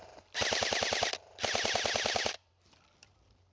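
Two short bursts of full-auto fire from an airsoft electric rifle, each just under a second long, with a rapid even chatter of about a dozen shots a second.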